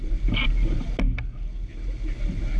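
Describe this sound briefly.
Water rushing and splashing along the hull of a sailboat under way, over a low, steady rumble, with a few sharp knocks.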